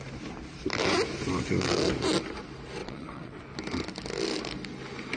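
Short rustling, scraping strokes as hands handle ribbon cables and wiring inside a plastic display console housing. Two louder strokes come about a second and a half and two seconds in, and a fainter one near the end.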